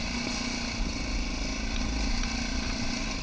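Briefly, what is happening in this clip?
Yamaha XT660R's 660 cc single-cylinder four-stroke engine running at fairly steady revs as the motorcycle rides over snow. A few sharp clicks come through.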